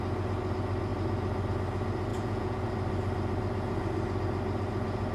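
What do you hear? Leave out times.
JR Shikoku 1000 series diesel railcar standing at the platform with its engine idling, a steady low hum.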